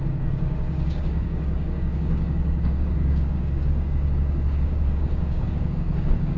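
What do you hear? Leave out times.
Onboard running sound of a KiHa 54 diesel railcar, its twin Niigata DMF13HS diesel engines working under power as it accelerates up a grade, over wheel-and-rail rumble.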